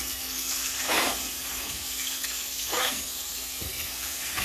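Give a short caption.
Upholstery extraction hand tool hissing steadily as its suction pulls over velvet couch fabric in repeated strokes.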